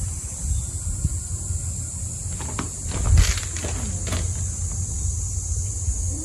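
A steady high-pitched hiss with a low rumble beneath it, broken by a few faint knocks, the loudest about three and a half seconds in.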